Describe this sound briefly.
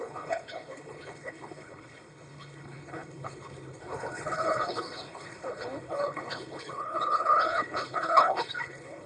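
Chickens clucking and calling.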